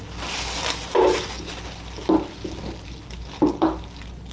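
Clear plastic wrap rustling as an electric cooktop's power cord is pulled out of it and unwound, with a few light knocks from the cord being handled: one about a second in, another a second later, and two in quick succession later on.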